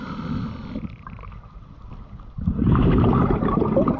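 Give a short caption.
Scuba diver breathing through a regulator underwater.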